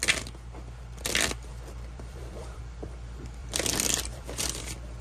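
A deck of oracle cards being shuffled by hand in four short bursts: one just after the start, one about one and a half seconds in, and two close together near four seconds.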